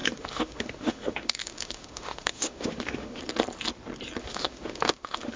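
Close-miked chewing of a mouthful of sprinkle-topped, green-glazed cake: a dense run of crunches and crackles, with one louder crunch near the end.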